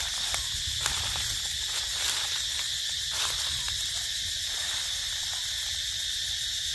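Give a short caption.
Steady high-pitched drone of a forest insect chorus, with scattered soft rustles and clicks.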